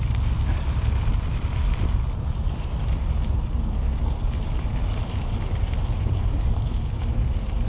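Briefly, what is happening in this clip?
Steady wind rush on the microphone over a low rumble, from riding a bicycle along a path.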